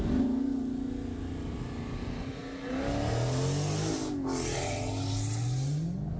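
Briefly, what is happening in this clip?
The 6.4-litre HEMI V8 of a Dodge Challenger Scat Pack, freshly tuned, running with a steady drone.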